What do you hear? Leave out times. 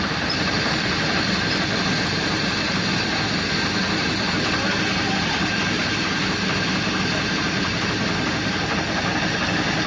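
A steady mechanical drone, unchanging throughout.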